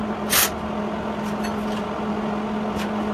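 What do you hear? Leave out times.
Body hammer striking the sheet-steel rear fender of a 1953 Chevy truck to rough out damage.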